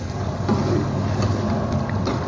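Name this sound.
spoon stirring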